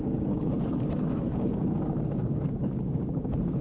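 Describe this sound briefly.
Steady, loud rumble of a summer luge cart rolling down its track at speed.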